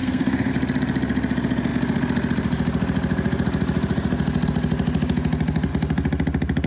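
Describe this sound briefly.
Yamaha Warrior YFM350 ATV's single-cylinder four-stroke engine idling steadily.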